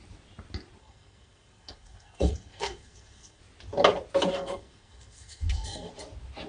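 Handling noise from clear plastic tubes being pulled off and pushed onto the fan assembly of a gas boiler: faint rubbing and scattered light knocks, loudest about four seconds in.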